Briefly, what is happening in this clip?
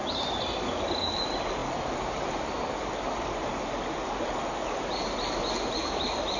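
Mountain stream water running steadily.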